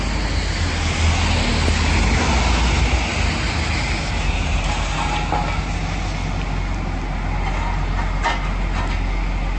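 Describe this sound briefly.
Road traffic on wet pavement, with two vehicles swelling up and fading away as they pass, over a steady low rumble.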